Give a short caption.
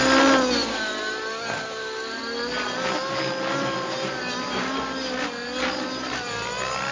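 Nitro glow engine of a radio-controlled helicopter running at full power in aerobatic flight, its pitch rising and falling constantly as the load changes, with the rotor blades whooshing.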